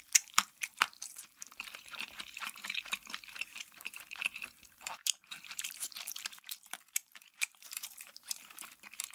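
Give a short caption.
Close-miked chewing of stretchy melted rainbow cheese topped with crunchy candy sprinkles: sticky, wet mouth sounds full of small, irregular crunches.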